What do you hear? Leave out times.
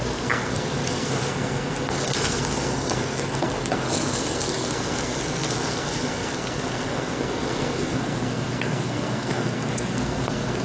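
Burger buns toasting cut-side down on a hot flat-top griddle: a steady light sizzle and crackle over a low hum, with a few sharp clicks as the buns are handled.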